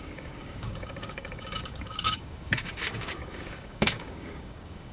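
A screwdriver and small metal parts clicking and scraping against a Rochester two-jet carburetor body, with a few louder clinks and one sharp click about four seconds in.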